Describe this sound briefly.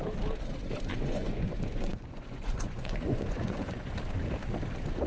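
Wind buffeting the microphone as a mountain bike rolls fast down a dirt road, tyres rumbling on the loose dirt with scattered clicks and rattles from the bike.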